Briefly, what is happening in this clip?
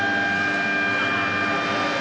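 Steady electric machinery hum with several constant whining tones over a faint hiss, level throughout.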